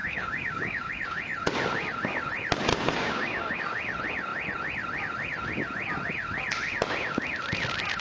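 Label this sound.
car alarm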